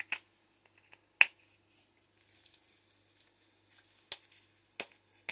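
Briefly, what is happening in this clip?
Scattered sharp clicks and snaps of a hard-to-open baking soda container being worked at by hand.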